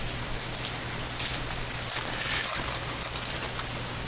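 Scattered light clicks and taps from trading cards and packs being handled, with a steady low hum underneath.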